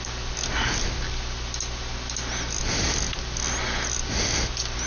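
A few faint computer mouse clicks, scattered and well apart, over a low steady hum.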